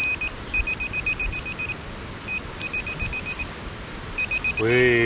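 Handheld metal-detecting pinpointer beeping fast, about ten short beeps a second in bursts with brief pauses, as its tip is worked through sand onto a buried coin. A man's voice comes in near the end.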